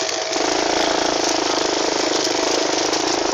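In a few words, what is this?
quad bike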